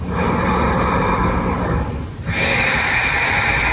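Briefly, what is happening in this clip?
A woman's faint, slow breathing while she holds a plank.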